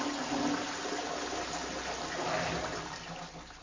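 Crowd applause, a dense clatter of many hands clapping, fading out near the end.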